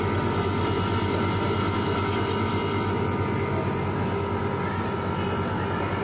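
Daikin split AC outdoor unit running just after switch-on, its compressor and condenser fan making a steady hum with a faint, constant whine over it.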